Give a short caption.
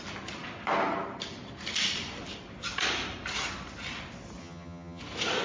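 Plastic camera parts and cables being moved and set down on a wooden desk.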